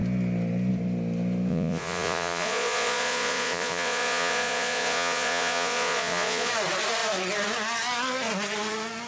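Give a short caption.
Rally1 cars' 1.6-litre turbocharged four-cylinder engines revving hard and pulling away, the note climbing and dropping with quick gear changes.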